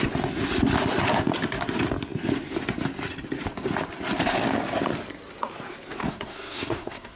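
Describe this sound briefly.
Handling noise of a handlebar bag being turned over and opened.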